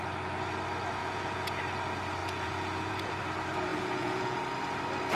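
Truck-mounted borewell drilling rig running steadily with a low engine hum, with one short, loud knock near the end.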